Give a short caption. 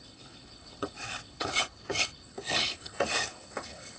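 Cleaver blade chopping chillies on a wooden log chopping block.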